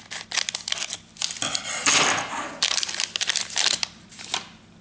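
Clear plastic bag around an ink cartridge being cut open with scissors and crinkled as the cartridge is pulled out: a run of crackling rustles that stops about four and a half seconds in.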